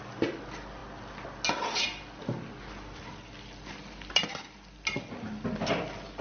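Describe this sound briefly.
Dried fish frying in red palm oil in an aluminium pot, sizzling steadily, while a metal spoon stirs it, clinking sharply and irregularly against the pot.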